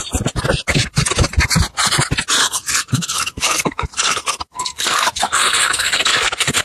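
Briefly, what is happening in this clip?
A cardboard box and its packaging being handled as a miter saw is unpacked: irregular rustling, scraping and scratching, with many short knocks and clicks of parts set down on a wooden workbench.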